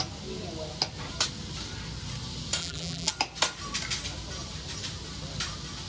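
Food sizzling on a steel hibachi griddle: a steady hiss, with sharp metal clicks of the chef's spatula against the griddle scattered through it, several in quick succession about three seconds in as the steaks are turned.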